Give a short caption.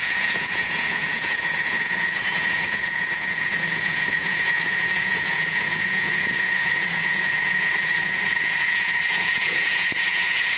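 Daewoo Puma 10HC CNC lathe turning a part under flood coolant: a steady high whine over the hiss of the coolant spray.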